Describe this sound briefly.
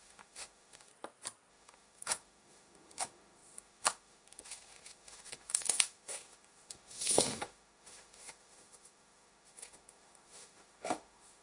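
Homemade slime being stretched and squeezed by hand, giving an irregular run of sticky clicks and crackles.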